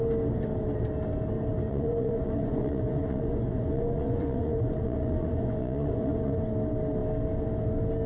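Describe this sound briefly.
Road sweeper running while it drives along, a steady whine over a low engine rumble.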